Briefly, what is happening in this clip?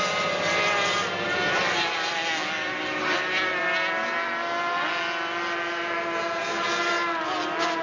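Several O-500 class racing powerboats' outboard engines running at high revs, their tones overlapping and slowly rising and falling in pitch as the boats pass and turn.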